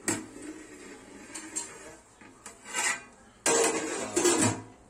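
Metal clatter and scraping as a large aluminium lid is lifted off a pot of steamed biryani rice and set down. There is a sharp knock just after the start, and the loudest clattering comes about four seconds in.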